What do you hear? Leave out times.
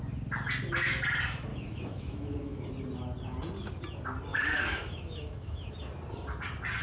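Birds calling and chirping, with one longer bending call, mixed with short bursts of handling noise as raw quails are laid out on a metal tray.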